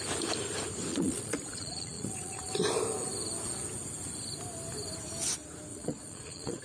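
Steady high-pitched insect chorus, with scattered sharp clicks and knocks from close handling; the loudest come about half a second in and about five seconds in.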